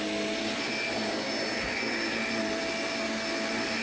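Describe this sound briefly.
Corded Shark upright vacuum cleaner running steadily while it is pushed back and forth over a low-pile rug, its tone shifting slightly with each stroke.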